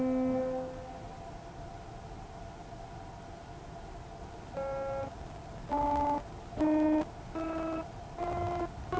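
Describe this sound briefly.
Soft viola da gamba string stop of a Létourneau pipe organ.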